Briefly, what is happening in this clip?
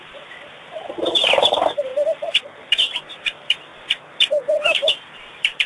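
Birds calling.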